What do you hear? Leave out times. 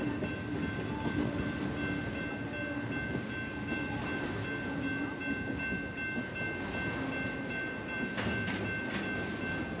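Intermodal freight cars of a BNSF Z train, loaded with highway trailers and containers, rolling steadily past at a crossing: a continuous dense rumble with wheel clatter. A steady high ringing tone runs over it.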